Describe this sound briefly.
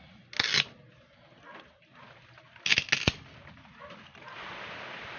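Short lengths of bamboo being split with a machete on a wooden block: about ten sharp cracks and knocks at uneven intervals. A steady hiss sits under most of them.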